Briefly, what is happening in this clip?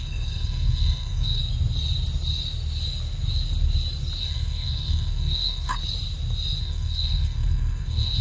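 Forest ambience.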